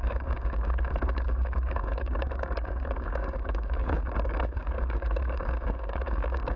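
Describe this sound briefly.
Steady wind rumble on the microphone, with the rattle and crunch of a dog-pulled rig's wheels rolling fast over a gravel track.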